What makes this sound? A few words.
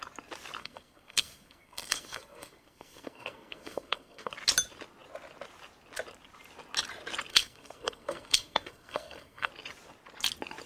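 chewing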